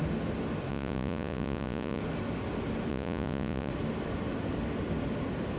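Kawasaki R160B subway car running along the track, heard from inside the car: a steady rumble of wheels on rails and running gear.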